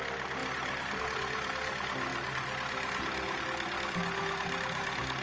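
Massey Ferguson 30 Industrial diesel tractor engine running steadily under load while the tractor pulls a rear blade scraping dry weeds off the ground.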